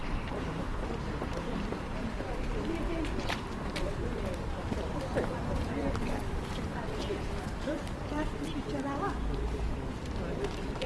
Levoča, Levoča, Slovakia - Morning on Master Paul's Square
Quiet sunny morning on Master Paul's Square in Levoča. A mess in nearby St. Jacob's church is comming to an end - church doors open, people are walking home and chatting.
Prešovský kraj, Východné Slovensko, Slovensko, 15 September 2021